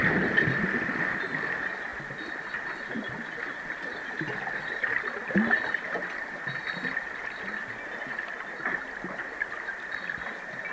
Varvsgatan, Härnösand, Sverige - Under water 2
The sound is recorded underwater at the quay on Skeppsbron in Härnösand. It's a strong wind. The sound is recorded with hydrophonic microphones.
Norrland, Sverige